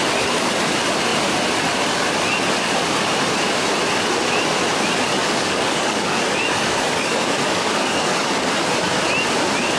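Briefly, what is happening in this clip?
Rain-swollen river rushing over rocks, a steady loud rush of water. Many short, high chirps repeat over it.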